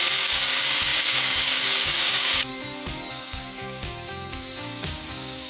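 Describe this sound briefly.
Angle grinder held against a brass handle turning in the lathe, grinding it down with a steady hiss and whine to blend in the rough shape.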